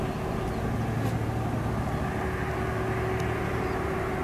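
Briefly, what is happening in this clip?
Jet engines of a Boeing 737 airliner running steadily at idle on the apron: a constant low hum with a thin steady whine over it.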